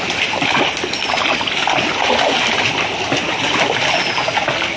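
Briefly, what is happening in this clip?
Pond water sloshing and splashing as a net is hauled through it by men wading.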